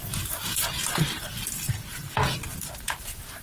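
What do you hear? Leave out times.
Batter being stirred with a metal utensil in a plastic bowl: soft scraping with scattered sharp taps of metal on the bowl.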